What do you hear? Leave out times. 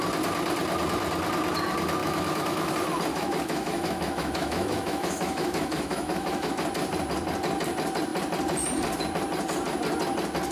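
CNY computerized embroidery machine stitching a design: fast, even needle strokes over a steady motor whine.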